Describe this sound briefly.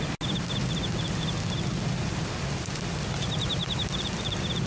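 Night insects chirping in short, rapid high trills that come and go, with a few faint ticks from the campfire's glowing embers.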